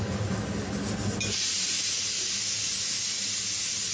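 A low hum, then about a second and a half in a steady high hiss starts suddenly and keeps on.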